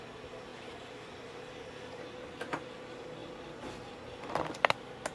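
A few light clicks and taps from handling on the workbench, a sharp one at the start and a quick cluster about four and a half seconds in, over a faint steady hum.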